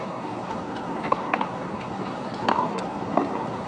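Tennis ball strikes on a hard court: sharp, separate knocks of ball on racket strings and court, the loudest near the end.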